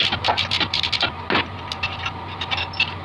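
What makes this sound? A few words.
hand tool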